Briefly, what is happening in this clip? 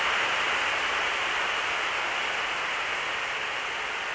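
Dense static hiss closing out an atmospheric black metal track, muffled so that it sits mostly in the lower and middle range.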